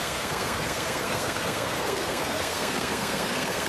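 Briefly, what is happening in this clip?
Heavy rain and hail pelting down in a severe storm, a loud dense hiss.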